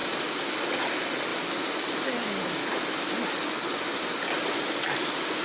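Steady rushing of a fast-flowing river, with a few faint splashes.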